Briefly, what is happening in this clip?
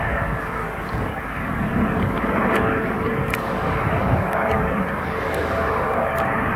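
Eurocopter EC155 twin-turbine helicopter in flight on its landing approach: steady rotor and turbine noise over a low rumble, with a constant whine.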